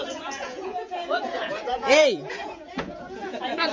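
Several people chattering at once, with indistinct overlapping voices; one voice rises and falls loudly about two seconds in.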